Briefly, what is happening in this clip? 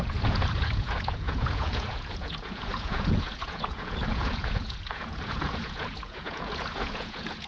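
Water splashing and lapping around a stand-up paddleboard as it moves along, with small splashes throughout.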